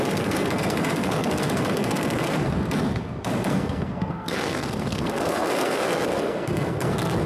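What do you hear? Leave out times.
Mascletà firecrackers going off in a dense, continuous barrage, the bangs merging into one loud unbroken rattle.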